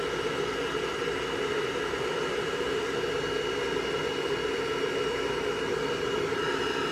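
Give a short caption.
Hand-held electric hair dryer blowing steadily: an even rush of air with a thin high whine over it, the tones shifting slightly a few times.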